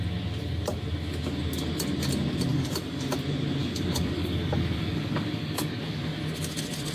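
Scattered light clicks and taps at uneven intervals, a dozen or so over a low hum, as a replacement iPad digitizer glass panel and a small blade are handled. The sharpest click comes about half a second in.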